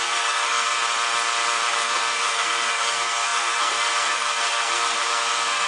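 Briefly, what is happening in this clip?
Air compressor running with a steady, unchanging drone, supplying air to a spray gun for spraying melamine gloss wood finish.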